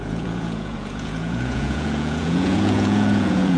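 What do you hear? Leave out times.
Off-road vehicle's engine working hard up a muddy dirt track, its revs rising and falling again and again.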